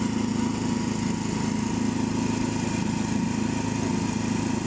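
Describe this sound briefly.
Small petrol engine mounted on a cassava chipping machine, running steadily with an even hum.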